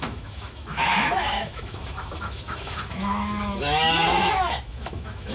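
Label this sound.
sheep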